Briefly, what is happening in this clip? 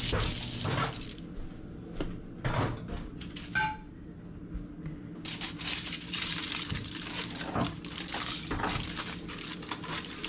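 Pans, dishes and cooking utensils knocking and clinking at irregular moments.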